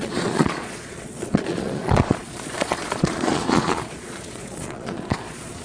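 Dry, powdery red dirt being crumbled and crushed by hand in a plastic tub: a gritty hiss of dirt pouring and sifting through fingers, broken by several sharp crunches. The loudest crunch comes about two seconds in.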